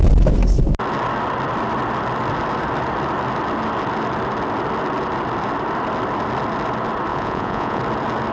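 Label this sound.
car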